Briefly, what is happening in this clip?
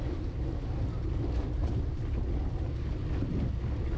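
Wind buffeting the action camera's microphone over the rumble of a cyclocross bike's tyres and frame on bumpy grass as it is pedalled hard, with scattered clicks and knocks from the bike.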